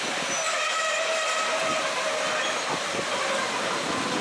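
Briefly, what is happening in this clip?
A steam train passing close by. The LNER B1 4-6-0 locomotive No. 1264 goes past with a hiss of steam.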